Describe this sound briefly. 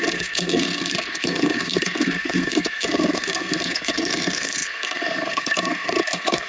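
Rapid small clicks and scrapes of a hand screwdriver turning screws out of a plastic toy blaster shell, with the plastic parts rattling as they are handled.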